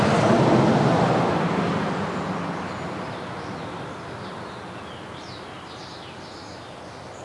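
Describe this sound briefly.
A vehicle passing by.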